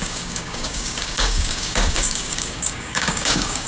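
Light handling noise of plastic wrap being picked and pulled off a cardboard box, with a few sharp clicks and crackles, the strongest two about half a second apart near the middle.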